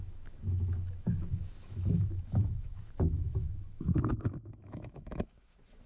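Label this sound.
fish splashing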